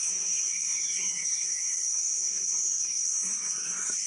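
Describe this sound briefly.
Steady high-pitched chorus of insects.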